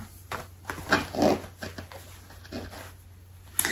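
Soft rustling of a large piece of cross-stitch fabric being unfolded and handled, in a few short, quiet bursts.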